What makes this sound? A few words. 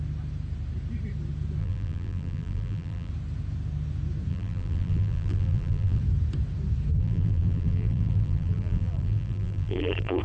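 rumble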